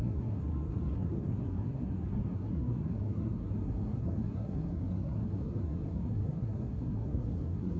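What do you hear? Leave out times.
Steady low cabin roar of an Airbus A320 climbing after take-off, the engines and rushing air heard from inside the cabin, unchanging throughout.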